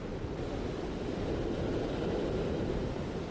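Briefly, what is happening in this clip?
Steady rush of wind and surf.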